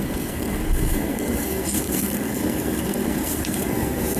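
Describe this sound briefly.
Pork belly and pork pieces sizzling steadily on a barbecue grill grate, with scattered sharp clicks and knocks of metal tongs and scissors handling the meat.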